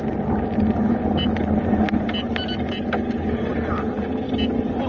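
Steady road and engine noise heard from inside a moving car at freeway speed, with a few short high-pitched beeps.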